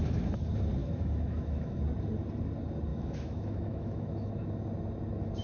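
Nova Bus LFS transit bus under way: a steady low engine and road rumble with scattered rattles. Near the end a short high beep sounds and a hiss starts up.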